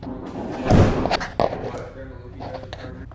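Two sharp knocks about two-thirds of a second apart, the first louder with a brief ring, amid light clatter.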